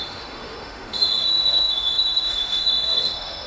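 Referee's whistle: a short blast that ends just after the start, then a long, steady, shrill blast of nearly three seconds.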